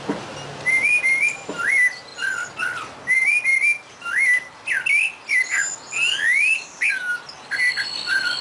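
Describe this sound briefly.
A caged songbird singing: short chirped phrases repeated again and again.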